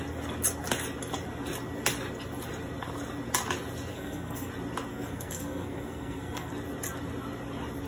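Cereal eating: a metal spoon clicking and scraping in a plastic container of cereal and milk, with soft chewing, a few scattered clicks and a louder burst near the end, over a low steady hum.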